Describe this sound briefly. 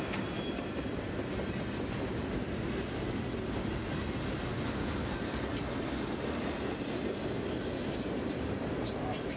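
Double-stack container well cars rolling past: a steady rumble of steel wheels on rail.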